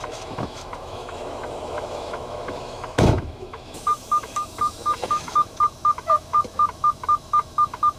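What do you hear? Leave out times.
Semi-truck engine idling with a few light clicks as the driver climbs into the cab.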